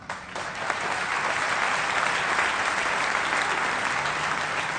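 Applause from a concert audience, with the band joining in. It builds over the first second, holds steady, and eases a little near the end.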